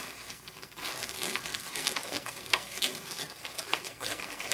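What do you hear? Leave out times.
Latex 260 modelling balloons being twisted and tied by hand.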